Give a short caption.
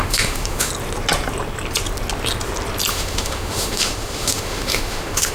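Close-up chewing of a mouthful of rice and hilsa fish eaten by hand, with many short wet mouth clicks and smacks scattered through, alongside fingers squishing and mixing soft rice on a steel plate.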